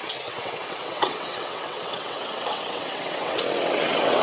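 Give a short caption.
Outdoor ambience.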